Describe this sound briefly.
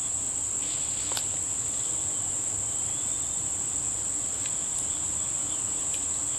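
Insects calling in the woods: a steady, high-pitched continuous trill.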